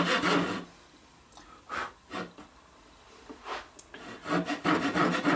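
Handsaw cutting across a wooden workpiece, down a marked line: quick back-and-forth strokes, about five a second. The sawing stops about half a second in, a few single strokes follow, and another quick run of strokes comes near the end.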